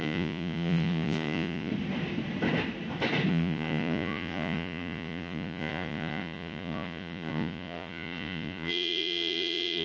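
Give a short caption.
Kintetsu Nara Line electric train running.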